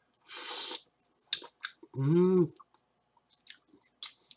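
A man eating cooked swimming crab: a short sucking slurp as he draws meat from the shell, a few chewing clicks, and a hummed 'mmm' of enjoyment that rises and falls in pitch about two seconds in.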